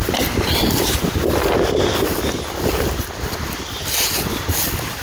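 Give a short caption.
Wind buffeting a phone's microphone, a rough low rumble that rises and falls, with footsteps rustling through long pasture grass.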